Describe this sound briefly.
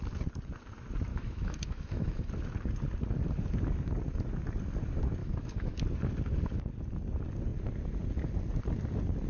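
Wind buffeting the camera microphone over the rumble of an Orbea Laufey hardtail mountain bike rolling fast over a rocky dirt trail, with a few sharp clicks and rattles from the bike and stones.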